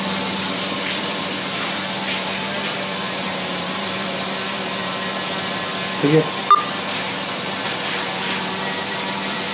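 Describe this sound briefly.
Small electric motor and propeller on a helicopter test-bed arm running with a steady hum and airy hiss.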